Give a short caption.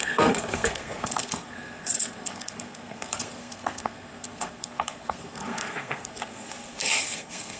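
Irregular small clicks, taps and scrapes of fingers and nails handling the plastic casing, hinge and keyboard of a Sony VAIO laptop while its screen is being taken apart.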